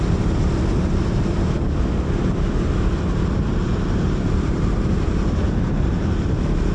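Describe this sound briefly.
Wind rushing and buffeting over the microphone of a moving motorcycle, with the steady hum of its engine underneath.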